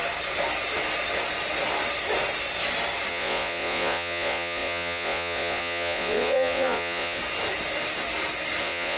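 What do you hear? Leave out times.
Electric hand mixer running at a steady pitch, its beaters working cream cheese and sugar in a bowl.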